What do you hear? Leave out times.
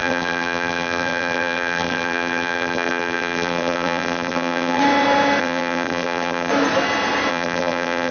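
Desktop 3D printer at work, its stepper motors whining as the print head moves.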